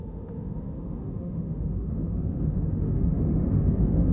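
Airbus A320 cabin noise on the takeoff roll: a steady low rumble of the jet engines and the wheels on the runway, heard from inside the cabin, growing steadily louder as the engines come up to takeoff thrust.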